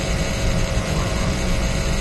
Sound effects > Objects / House appliances
electric static buzzing
My speaker is buzzing monotonously because of slight disconnection. Recorded with Redmi 9C.